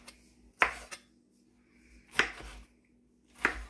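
Chef's knife cubing tomato on a bamboo cutting board: four sharp knocks of the blade striking the board, about one to one and a half seconds apart.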